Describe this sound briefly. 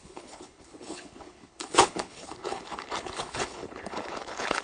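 A cardboard LEGO set box being opened by hand: crinkling and tearing of cardboard.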